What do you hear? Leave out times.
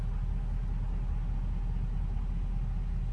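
Duramax 6.6 L V8 turbodiesel of a tuned, emissions-deleted 2018 Chevy Silverado idling steadily, heard from inside the cab.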